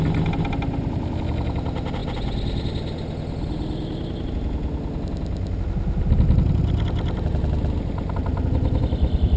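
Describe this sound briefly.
House sparrows at a seed feeder, with the audio slowed down along with the 120 fps footage: a low, murky rumble with faint, drawn-out, deepened chirps and wing flutters, swelling a little now and then.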